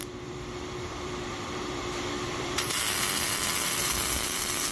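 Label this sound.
welding arc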